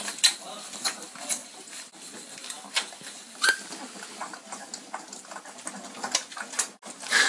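Litter of four-week-old Irish setter puppies suckling: a steady run of small wet smacking and clicking sounds, with a brief high squeak about three and a half seconds in and a louder short burst near the end.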